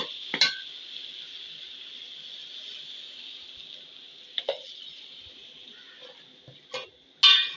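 Sliced okra with onions and tomatoes sizzling in a hot metal pot, just after water has been added, the sizzle slowly dying down. A metal spoon knocks against the pot a few times, with a louder clatter near the end.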